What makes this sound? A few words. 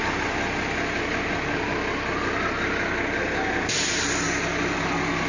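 fire engine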